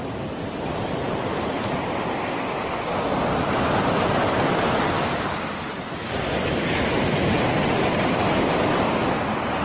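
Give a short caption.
Ocean surf sound bed.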